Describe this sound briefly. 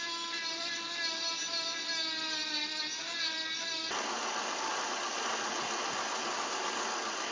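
Steel trigger guard blank being shaped: first a steady grind against a belt grinder.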